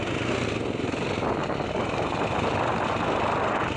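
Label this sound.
dirt bike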